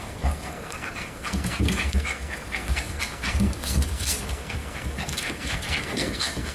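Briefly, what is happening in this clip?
Four-week-old golden retriever puppies whimpering.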